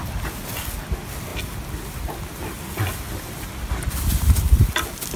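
Great Dane chewing and tugging at a large wooden stick: irregular short clicks and cracks of teeth on wood over a low rumble.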